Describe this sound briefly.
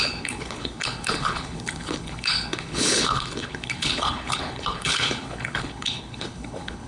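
Close-miked chewing and crunching of homemade tortilla chips and enchiladas, with a scatter of crisp crunches and mouth clicks and a few louder bites.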